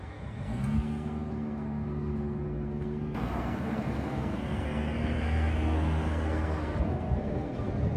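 Road traffic: a motor vehicle's engine hum and tyre noise pass by, loudest from about three to seven seconds in, with a single sharp click near the end.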